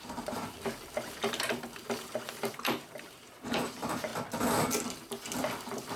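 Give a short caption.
A socket ratchet clicking, with metal tool clatter, as a Harley XL Sportster engine is turned over by hand at the crankshaft nut to check that it rotates freely after the top end has been torqued.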